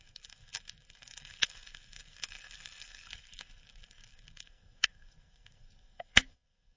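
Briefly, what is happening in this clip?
Boots scraping and knocking against icy rock and rime ice while rappelling, with a hiss of scraped ice and snow and scattered sharp cracks and knocks.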